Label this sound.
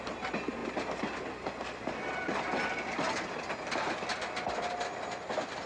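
passenger train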